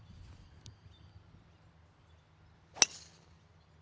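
A TaylorMade SIM2 driver striking a golf ball off the tee: one sharp crack about three seconds in.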